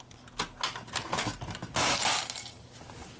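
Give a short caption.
Hard plastic VHS cassettes being handled and broken apart by hand: irregular clicks, snaps and clatter of plastic.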